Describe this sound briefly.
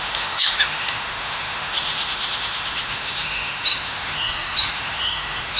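Small birds chirping faintly over a steady hiss.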